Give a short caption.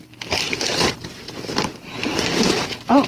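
Plastic snack wrapper crinkling and rustling as it is handled, with irregular crackles.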